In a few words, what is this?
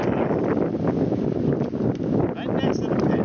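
wind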